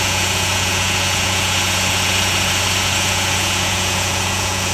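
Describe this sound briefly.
Diesel engine of a tracked excavator running steadily at low speed as the machine creeps down a steep dirt slope, a constant low hum with no sudden knocks or revving.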